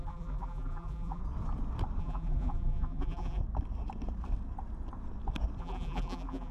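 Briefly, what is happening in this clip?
Inside a Scania truck cab while it reverses a trailer onto a loading dock.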